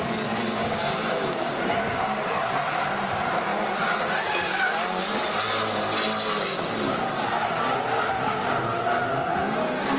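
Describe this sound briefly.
Drift cars sliding through a corner, with engines revving up and down against a continuous tyre screech from the slide.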